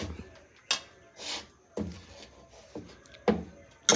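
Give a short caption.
Hands mixing and kneading a soft, wet flour dough in a metal bowl: irregular knocks and clinks against the bowl, with a few short squelching swishes.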